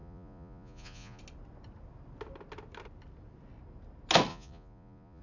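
A few faint clicks and knocks, then a front door slammed shut with one loud bang about four seconds in.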